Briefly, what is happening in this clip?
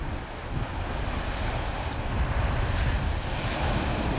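Surf washing in over a rock shelf, with wind buffeting the microphone.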